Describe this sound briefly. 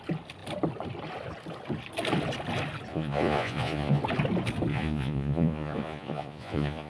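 Sea water slapping and splashing irregularly against the hull of a small wooden fishing boat on choppy open water, with wind on the microphone.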